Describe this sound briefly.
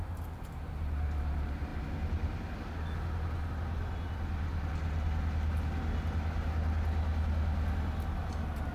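Approaching train locomotive running with a steady low rumble that slowly grows louder.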